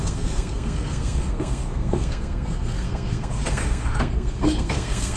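Steady low room hum with faint rustling and a few light clicks; about three and a half seconds in, a door handle clicks as a door is opened.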